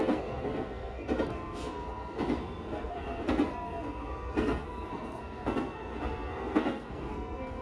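JR Central 373 series electric train running along the track, heard from on board: a steady rumble with a rhythmic clack of the wheels over rail joints about once a second.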